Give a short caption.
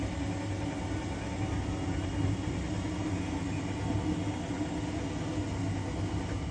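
Small tractor engine running steadily with a low hum, under outdoor noise.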